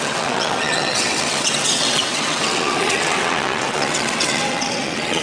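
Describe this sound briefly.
Badminton play in a large indoor hall: scattered sharp racket hits on shuttlecocks and shoe squeaks on the court floor from several courts, over a steady background of distant voices.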